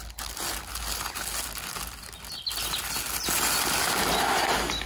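Thin black plastic bag crinkling and rustling as it is handled, getting louder in the last couple of seconds.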